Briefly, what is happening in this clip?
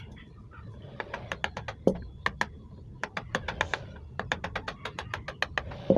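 Hand chisel cutting and scraping into a teak relief carving.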